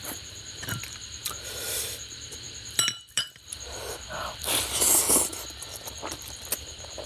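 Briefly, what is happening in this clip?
Close-miked eating by hand: wet chewing and lip smacking, with fingers squishing and mixing curry-soaked rice and fish on a plate, over a steady faint high whine.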